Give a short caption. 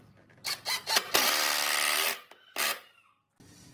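Cordless drill running in short bursts into wood.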